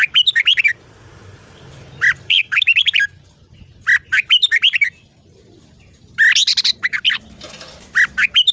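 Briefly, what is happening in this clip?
Red-whiskered bulbul singing.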